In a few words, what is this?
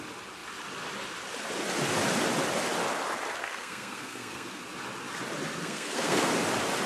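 wind and water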